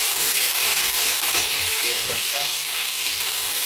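Cubes of paneer sizzling steadily as they fry in hot oil in a kadhai, stirred with a spoon; the paneer is just turning golden.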